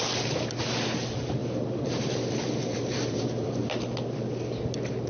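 Plastic bubble wrap rustling and crinkling briefly at the start, then quieter handling with a steady low hum underneath and a single sharp click about four seconds in.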